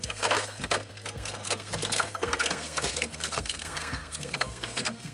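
Hands rummaging among wiring and plastic connectors behind a truck's dashboard: quick, irregular clicks and rattles over a steady low hum.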